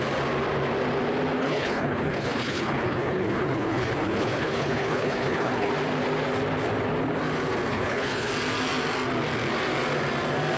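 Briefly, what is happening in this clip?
Monster truck engines, supercharged V8s, running loud and steady, with several engine notes at different pitches overlapping.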